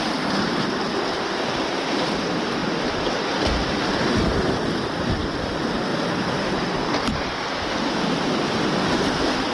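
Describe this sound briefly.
Whitewater rapids rushing loudly around a whitewater kayak, a steady roar of churning water, with irregular low buffeting on the microphone.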